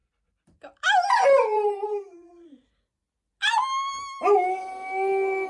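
Alaskan malamute howling twice. The first howl, about half a second in, falls in pitch. The second, longer howl starts about three and a half seconds in and holds one pitch after a drop.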